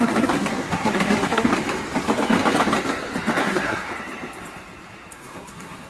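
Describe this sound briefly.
JR 205-series electric commuter train passing close by, its wheels clacking over the rail joints in a regular beat.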